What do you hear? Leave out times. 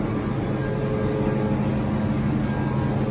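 Steady machine or ventilation hum with a few low tones.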